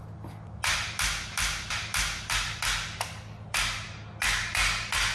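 A small hammer tapping the longer pin back into a Trinity Hi-Capa airsoft pistol's grip to secure the enlarged magazine well. About a dozen sharp taps, each with a short ring, starting about half a second in and stopping a little before the end.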